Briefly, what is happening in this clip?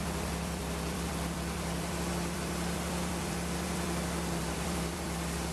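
Wheeled excavator's diesel engine running steadily while its hydraulic arm works the bucket, with small shifts in engine pitch now and then.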